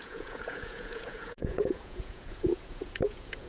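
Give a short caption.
Water gurgling and bubbling as heard by a submerged microphone.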